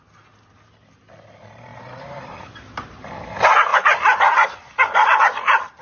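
Two dogs squaring off: a low growl builds for a couple of seconds, then breaks into loud, rapid snarling and barking in two fast runs, with one more snarl at the very end.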